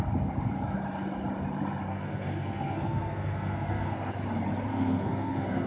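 Heavy truck's diesel engine running at steady low revs as it crawls through a tight hairpin, a deep even hum. A brief high squeak sounds about four and a half seconds in.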